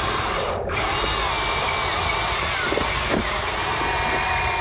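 Huina RC excavator's electric motors and gearboxes whining steadily as the boom and arm move. The whine cuts out briefly at the start and again about half a second in.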